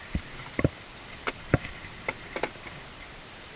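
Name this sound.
boat hull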